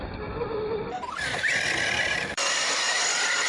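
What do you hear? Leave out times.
Electric RC rally car running on a dirt trail.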